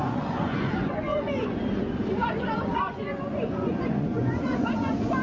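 Steel roller coaster train running along its track, a steady rumble, with people's voices and chatter over it.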